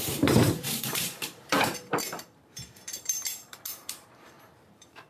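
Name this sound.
rifle parts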